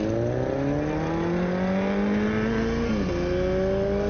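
Bajaj Avenger Street 160's single-cylinder engine accelerating, its pitch climbing steadily. The pitch drops sharply at a gear change about three seconds in, then climbs again in the next gear.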